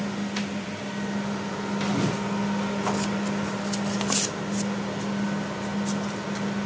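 Fan-Tastic Vent 12-volt roof vent fans running steadily at their highest speed setting, exhausting air with a steady hum. A few brief ticks and rustles occur, the sharpest near the end.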